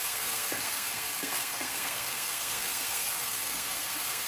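Sliced mushrooms and onions in cream sizzling steadily in a frying pan as they are stirred with wooden chopsticks, with a few soft stirring sounds in the first couple of seconds.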